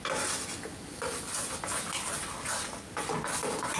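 Spoon stirring thick puréed carrot soup in a stainless steel saucepan, with faint, irregular clinks and scrapes against the side of the pan.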